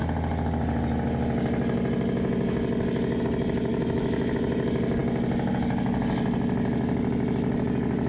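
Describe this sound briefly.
Straight-piped Cat C15 inline-six diesel in a heavy truck, running loud and steady with its pitch wandering slowly.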